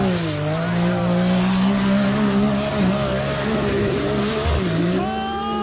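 Side-by-side UTV engine held at high revs under hard throttle, its pitch sagging and climbing back a few times, most deeply about five seconds in, over a rough hiss.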